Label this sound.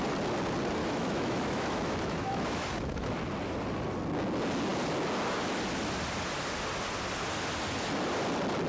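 wind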